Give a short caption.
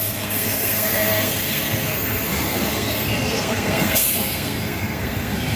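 Double-stack intermodal container train rolling past at close range: steel wheels on the well cars rumbling steadily over the rails, with a faint high wheel squeal.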